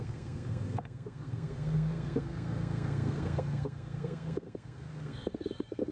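Low hum of a motor vehicle engine that swells over a few seconds and then fades, with a quick run of light clicks and taps near the end.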